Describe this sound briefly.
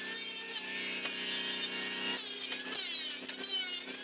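Modern M2920 electric hand planer running under load as it shaves along a wooden beam.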